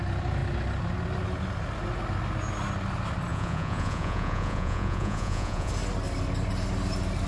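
Dump truck's diesel engine running under load as it pulls away across loose dirt: a steady low drone whose pitch rises and falls a little.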